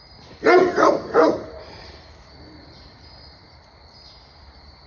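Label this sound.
owl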